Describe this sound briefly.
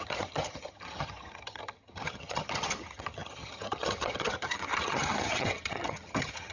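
Handling of a craft kit's plastic and cardboard packaging and pieces: a busy run of clicks, taps and rustling.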